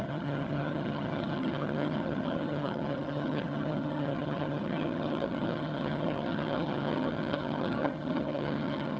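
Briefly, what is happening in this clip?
Steady din of a busy city street: many people's voices mixed with traffic noise.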